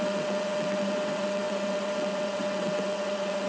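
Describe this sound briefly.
Steady electrical hum with a constant whine from the recording chain.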